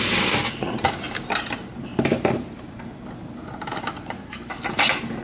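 Plastic action figure and a tiny plastic accessory being handled: a brief rustle, then a few light plastic clicks as the accessory is pressed into the figure's hand.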